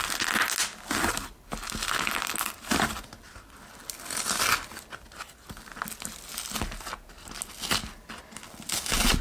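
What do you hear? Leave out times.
Crunchy avalanche bubble slime being squeezed and torn by hand.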